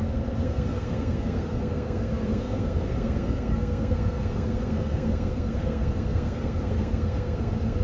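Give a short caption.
Cab interior of an EF63 electric locomotive rolling slowly downhill.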